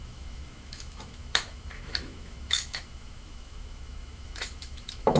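A handful of sharp metallic clicks and taps as a wrench tightens a new burst disc onto a Crossfire Stealth paintball regulator, the loudest two about one and a half and two and a half seconds in, then the wrench is set down on the table.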